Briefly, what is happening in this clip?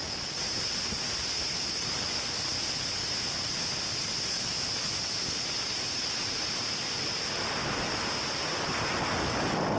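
Steady rush of wind and water from a powerboat running at speed across open sea.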